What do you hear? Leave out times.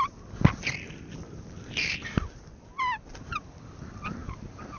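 Skis sliding on packed snow through turns, with several short squeaks and a couple of sharp clicks.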